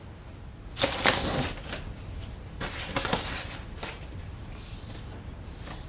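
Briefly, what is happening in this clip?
Black adhesive tape being pulled and pressed by hand along the edge of a board, heard as several short peeling and rubbing rustles.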